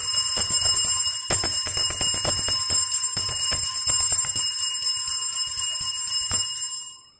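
Altar bells shaken in rapid jingling peals as the consecrated host is elevated at Mass, a signal of the consecration; the ringing stops about six and a half seconds in and dies away. A soft low knock follows near the end.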